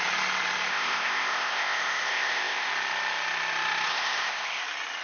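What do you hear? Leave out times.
Reciprocating saw (Sawzall) running and cutting excess wood off rough knife handle scales clamped in a vise, a steady whine over the blade's rasp.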